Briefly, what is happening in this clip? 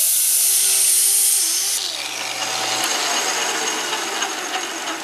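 A 90-degree angle grinder with a sanding disc runs against an aluminium ball spinning in a metal lathe, smoothing the ball's profile.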